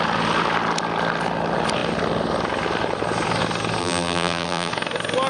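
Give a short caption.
Helicopter passing low overhead.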